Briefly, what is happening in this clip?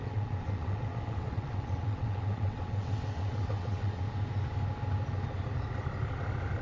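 Diesel locomotive running with a steady low drone as it moves a rake of passenger coaches through a rail yard, with a faint whine holding one pitch for much of the time.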